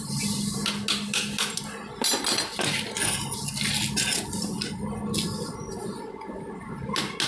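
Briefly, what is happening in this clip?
Metal clinks, taps and scrapes of hand tools on a Honda Vario scooter's CVT centrifugal clutch shoe assembly as it is taken apart.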